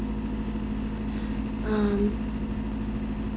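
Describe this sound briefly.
Steady low electrical hum, typical of a cheap webcam microphone.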